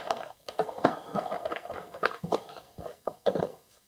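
A run of faint, quick, irregular scrapes and taps: a silicone spatula scraping chopped onion out of a plastic container into a slow cooker's crock.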